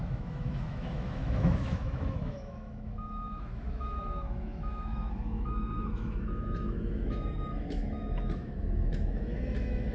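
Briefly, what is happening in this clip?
Roadwork machinery rumbling.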